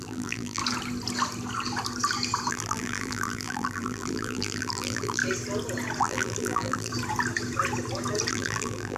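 Pedicure foot-spa tub running: water churning from its jet over a steady motor hum, with scattered small clicks.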